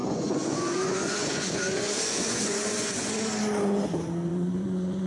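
Turbocharged Ford Escort RS Cosworth rally car accelerating hard uphill away from the listener, its engine pitch rising. It shifts up once about three and a half seconds in and then pulls on.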